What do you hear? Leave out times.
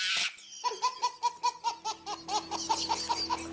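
Baby laughing hard.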